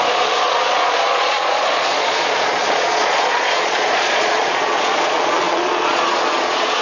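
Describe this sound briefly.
A field of winged 360 sprint cars running on a dirt oval, their 360-cubic-inch V8 engines heard together, each pitch rising and falling as the cars circle.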